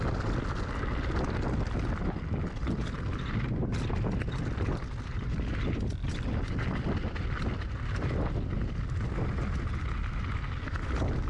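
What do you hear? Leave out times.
Wind buffeting the microphone while an electric mountain bike rolls over a loose stony trail, with continual tyre crunch and scattered knocks and rattles from the bike over the rocks.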